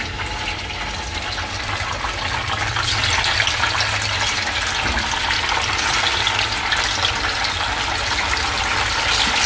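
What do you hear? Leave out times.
Slices of tofu deep-frying in a pan of hot oil: a steady crackling sizzle that grows louder as more slices go in.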